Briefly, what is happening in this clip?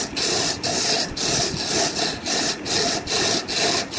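A hand-held turning tool cutting into a spinning wooden vase blank on a wood lathe: a continuous scraping, hissing cut broken by many short gaps where the tool leaves the wood.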